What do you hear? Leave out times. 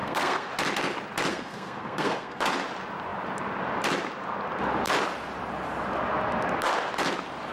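Huge 25-shot Roman candle cake firing its shots one after another.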